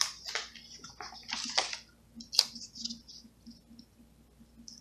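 Planner sticker sheets and paper being handled: a string of short crinkly rustles and clicks, the loudest about two seconds in, with quiet gaps between them.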